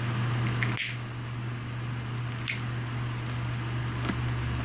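A handheld lighter is clicked twice to light the line: a sharp click about a second in and a smaller one just past halfway, each with a faint tick just before it. A low steady hum runs underneath.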